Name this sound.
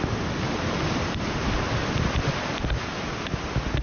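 ocean surf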